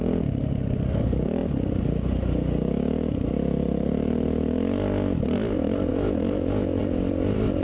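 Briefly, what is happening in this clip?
Dirt bike engine running as the bike is ridden over desert ground.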